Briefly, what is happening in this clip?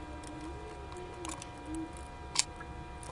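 Light clicks and taps of laptop parts being handled: the mainboard set into the plastic chassis and its ribbon cables and connectors fitted.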